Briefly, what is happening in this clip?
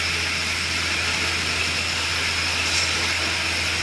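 Local passenger train running at speed, heard from an open carriage window: a steady, loud rush of wind and running noise over a constant low drone.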